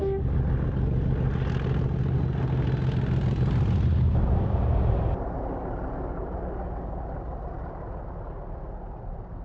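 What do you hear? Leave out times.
English Electric Class 37 diesel locomotive working hard up a long climb with a heavy train, its V12 engine growing louder as it approaches.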